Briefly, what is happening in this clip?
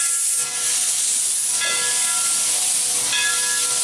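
Central Railroad of New Jersey No. 113, a 0-6-0 steam switcher, hissing heavily with steam venting around its cylinders as it moves off in reverse.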